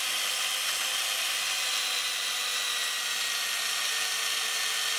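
Old Oster two-speed electric hand mixer running steadily, its twin beaters whisking egg, oil and sugar batter in a stainless steel bowl. A steady motor whir with a constant level throughout.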